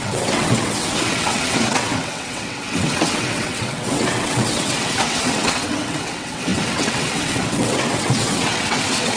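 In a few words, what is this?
factory machinery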